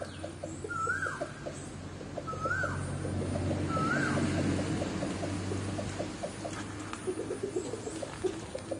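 A bird calling over and over, a short whistle that rises then falls, repeated about every second and a half, four times in the first half. Faint rapid ticking and a low steady hum sound underneath.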